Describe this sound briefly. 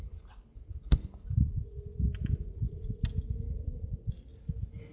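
Close handling noise as a baitcasting reel is wound and worked by hand.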